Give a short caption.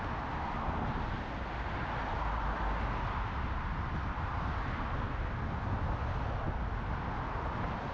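Steady street traffic noise from cars passing on a multi-lane road, with a constant low rumble underneath.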